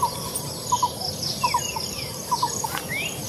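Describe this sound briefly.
Steady chorus of insects, a fast pulsing high trill, with many short downward chirps scattered throughout.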